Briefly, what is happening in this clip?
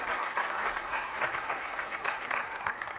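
Audience applauding after a talk.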